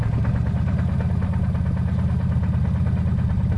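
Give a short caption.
ATV engine running.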